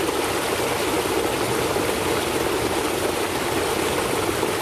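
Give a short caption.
Small waterfall in a rock-lined garden stream, water splashing and trickling over stones in a steady rush.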